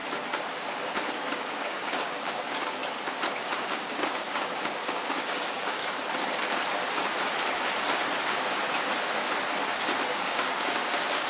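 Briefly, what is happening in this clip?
Heavy rain falling steadily: a dense hiss thick with the ticks of individual drops striking surfaces.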